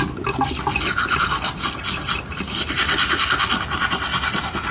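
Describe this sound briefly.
Teeth being brushed with a manual toothbrush: quick, rapid back-and-forth scrubbing strokes.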